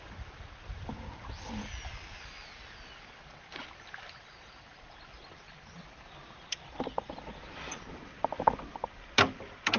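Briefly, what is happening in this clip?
A fishing rod cast out from a boat, faint.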